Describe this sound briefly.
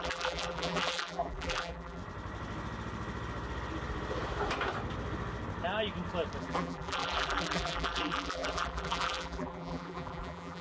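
Polaris UTV engine running as the vehicle is driven onto an aluminium trailer.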